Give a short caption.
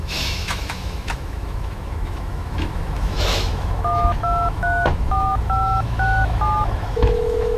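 Touch-tone phone dialing: seven quick two-tone keypad beeps.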